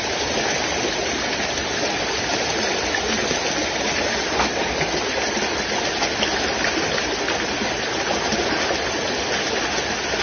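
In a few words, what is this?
stream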